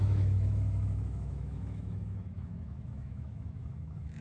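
Car engine rumbling low and steady, loud at first and easing off after about a second to a quieter, steady rumble.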